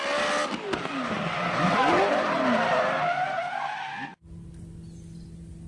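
Classic Volkswagen Beetle rally car's air-cooled flat-four engine revving hard as the car slides along a gravel stage, its pitch rising and falling with throttle and gear changes, over the noise of gravel and tyres. It cuts off suddenly about four seconds in, leaving a low steady hum.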